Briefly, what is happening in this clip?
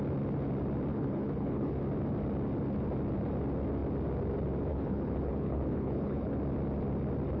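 1940 Waco biplane's engine and propeller running steadily in flight, under a heavy rush of air noise. The engine's drone shifts slightly in pitch a few times.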